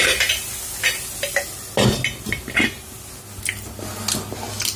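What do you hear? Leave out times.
Cookware clattering: a stainless steel pan lid and a china plate knocked against a frying pan as they are handled, in several separate clinks and clanks.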